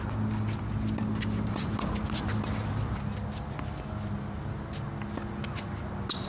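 Tennis play on a hard court: scattered sharp pops of the ball off racket strings and court, mixed with quick footsteps and shoe scuffs, the sharpest pop near the end. A steady low hum runs underneath.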